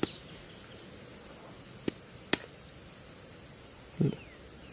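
A steady high-pitched insect drone, with a few sharp taps scattered through it, the sound of the round concretion being struck to see whether it breaks up.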